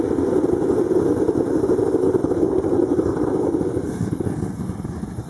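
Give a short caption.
Homemade diesel atomizer burner firing into a small bucket furnace.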